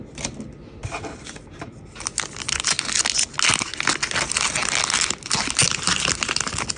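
Foil wrapper of a trading-card booster pack being torn open and crinkled by hand. After a quieter start with a few faint clicks, dense crackling and tearing begins about two seconds in and is loudest about three and a half seconds in.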